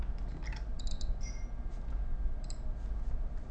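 Computer mouse buttons clicking: a few scattered clicks and quick pairs of clicks, over a low steady hum.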